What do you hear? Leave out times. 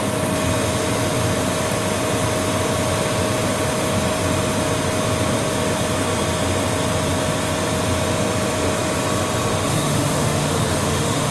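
Laser engraving machine running while it cuts MDF.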